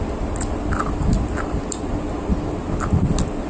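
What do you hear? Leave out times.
Close-miked biting and chewing of a hard, dry stick, with scattered sharp crunches and snaps.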